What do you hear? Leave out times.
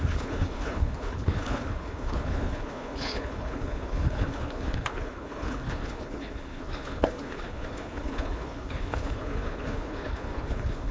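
Mountain bike riding fast down a dirt singletrack: tyres rolling over dirt with a low rumble of wind on the microphone and frequent clicks and rattles from the bike.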